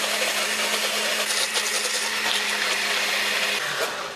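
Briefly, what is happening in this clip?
Countertop blender running, blending pizza, a cupcake and soda. A steady motor hum sits under a loud whirring noise.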